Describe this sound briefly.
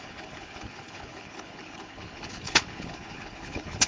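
Vintage stationary engine with twin flywheels firing now and then.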